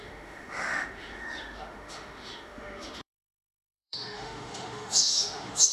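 House sparrows chirping in short, quick notes. The sound cuts out for about a second midway, then comes back with three loud chirps near the end.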